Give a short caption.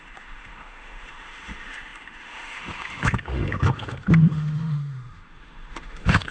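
Water sloshing and splashing against a boat's hull as a diver climbs a stainless swim ladder out of the sea.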